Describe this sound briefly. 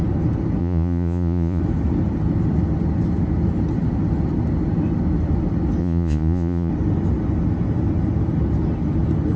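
Cabin noise of a Boeing 737-800 taxiing: the steady low rumble of its CFM56-7B engines at taxi power, heard from inside the cabin.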